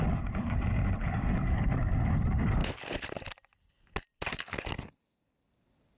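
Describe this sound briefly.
Rough wind rumble on the microphone and dog-sled noise over snow during a fast ride.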